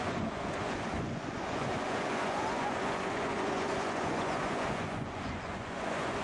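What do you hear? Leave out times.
Wave pool surf.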